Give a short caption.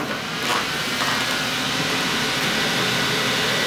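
A few clicks and knocks.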